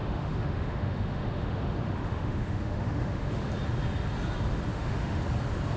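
Steady low rumble of city traffic, an even noise with no distinct events.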